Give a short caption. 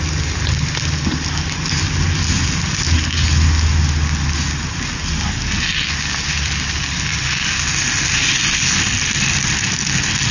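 Takoyaki batter sizzling and crackling in the hot wells of an electric takoyaki pan.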